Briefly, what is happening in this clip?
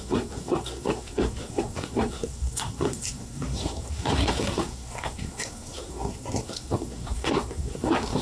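Close-miked chewing of dry mountain clay chunks mixed with clay paste.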